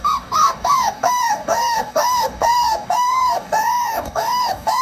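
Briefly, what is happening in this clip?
A recording of a puppy crying, played back.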